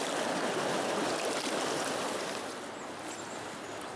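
Rushing water of a river rapid, a steady noise that drops to a fainter flow about two and a half seconds in.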